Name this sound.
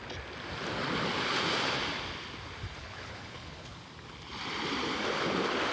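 sea waves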